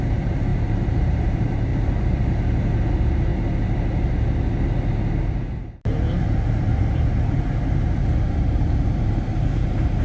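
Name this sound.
vehicle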